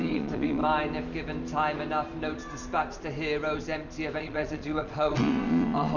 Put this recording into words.
A Band of Buriers / Happening N°1 / part 1